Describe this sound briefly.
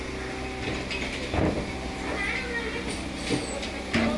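An engine idles steadily while metal and plastic milk cans are loaded onto a small pickup truck. Several clanks and knocks of the cans sound.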